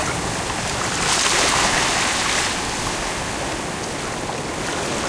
2. waves, close recording, beach, portugal
A very close recording of waves coming to the beach. I did it to get more details on the small differenc sounds waves are producing.
portugal, water, shore, sea, beach